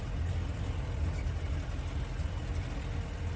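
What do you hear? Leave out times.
Off-road jeep's engine running as it drives along a rough track, heard from inside the open cabin as a steady, loud low rumble.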